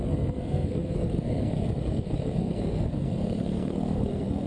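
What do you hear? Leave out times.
Dirt bike engine being ridden on a trail, close to a helmet-mounted microphone.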